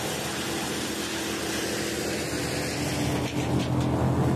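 A tractor-driven wood chipper running, its engine humming steadily while the machine shreds tree branches with a loud rushing hiss. About three and a half seconds in, the hiss drops away and the engine's steady hum is left.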